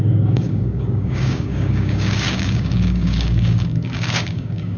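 Clear plastic shoe bags crinkling in irregular rustles as a sneaker is handled among them, over a steady low hum.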